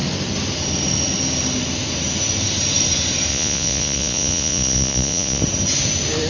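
Passenger train running slowly: a steady low rumble and hum with a thin, high, steady whine above it.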